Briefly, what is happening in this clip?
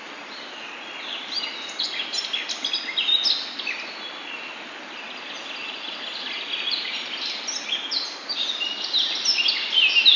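Onion-and-lentil fritters (peyaju) deep-frying in hot oil in a pan: a steady hiss with dense crackling sizzle that swells several times as more fritters go into the oil.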